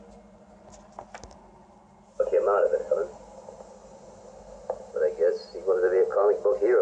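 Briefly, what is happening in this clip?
Sanyo Betacord Betamax VCR fast-forwarding a tape.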